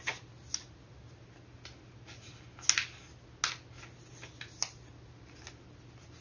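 Thin pages of a Hobonichi A6 planner, Tomoe River paper, being turned by hand. Faint brushing is broken by a handful of sharp, crisp page flicks, the loudest about two and a half seconds in.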